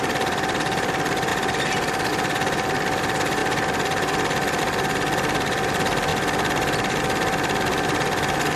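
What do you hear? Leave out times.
A small machine running steadily, a fast, even mechanical whirr with a constant whine through it.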